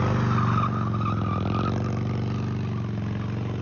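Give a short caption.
Harley-Davidson V-twin motorcycle engines held at high revs while the rear tyre spins in burnouts. The engine note holds steady for long stretches.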